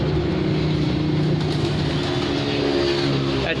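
An engine running with a steady drone, its pitch shifting slightly a couple of times.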